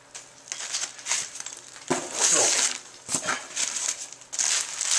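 Bubble wrap crinkling and styrofoam packing peanuts rustling as a bubble-wrapped package is handled in a cardboard box, in irregular bursts.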